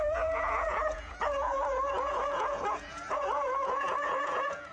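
Dog barking and yelping at a leopard in fast, high-pitched, wavering runs, three of them with short breaks between.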